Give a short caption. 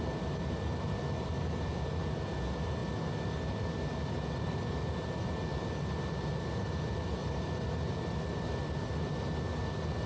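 Steady noise inside a climbing jet airliner's cockpit: jet engines and rushing air as one even roar, with a couple of faint steady tones running through it.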